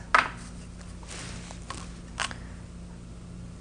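Small handling sounds of a watercolour paint tube and a plastic palette as paint is put out and a brush goes in: a sharp click about a third of a second in, a soft scraping noise around a second and a half, and another click near two and a half seconds, over a faint steady room hum.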